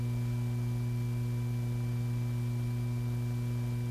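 Steady low electrical hum with faint hiss, the background noise of an old film soundtrack; no mechanical sound from the gun model.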